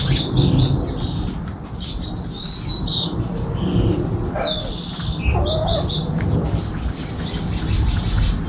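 Small birds chirping in a dense run of quick, high-pitched twitters, with a brief lower call about halfway through.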